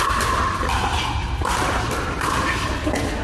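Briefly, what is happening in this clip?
Pickleball paddles striking a hard plastic ball during a rally: about seven sharp pocks at irregular intervals, each with a short ring echoing in a large indoor hall.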